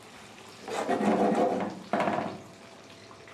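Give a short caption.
Spinach in oil sizzling steadily in a nonstick grill pan on an electric hot plate.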